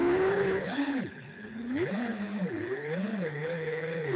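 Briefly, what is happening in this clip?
Multirotor FPV drone's electric motors and propellers whining loudly as heard on its onboard camera, the pitch swinging up and down again and again as the throttle is worked while it pulls out of a dive near the ground.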